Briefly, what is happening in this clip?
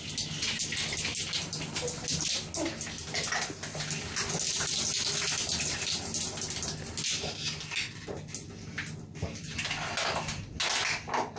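Water squeezed fast out of a plastic water bottle, splashing and spilling as it is gulped down, with the thin plastic crackling in the hand.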